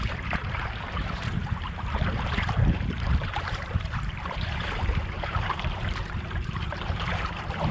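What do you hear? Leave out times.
Sea kayak under paddle: water swishing and splashing along the paddle blades and hull, over a steady wind hiss on the microphone.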